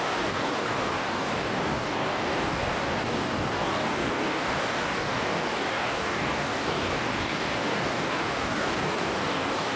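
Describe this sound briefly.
Steady, loud rushing noise with no pitch or rhythm, holding level throughout.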